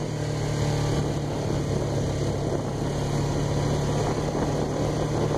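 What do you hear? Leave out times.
ATV (quad bike) engine running steadily at riding speed, a constant low hum with road and tyre noise over it.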